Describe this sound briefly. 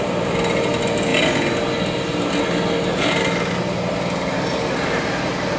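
Large engine lathe running, its motor and gear drive giving a steady mechanical hum with several tones as a heavy steel cylinder turns in the chuck. Occasional short clicks and light knocks sound over it.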